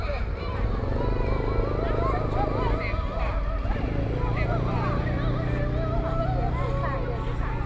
Park on the grass, People are diabolo, Binaural recording, Zoom H6+ Soundman OKM II
Shanghai, China, 26 November